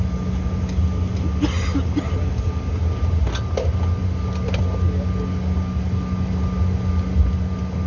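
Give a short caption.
Cabin noise of a Bombardier CRJ900 on the ground with its turbofan engines running at low power. It is a steady low rumble with a steady whine over it, and a few faint clicks and knocks.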